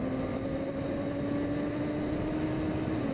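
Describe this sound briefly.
Motorcycle engine running under way at steady road speed.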